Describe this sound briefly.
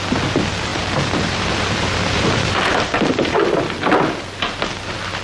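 Steady hiss and crackle of an old film soundtrack.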